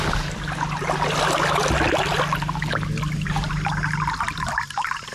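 Water splashing and trickling against a small boat's hull as a juvenile tarpon is held in the water alongside, with a steady low hum underneath that stops about four seconds in.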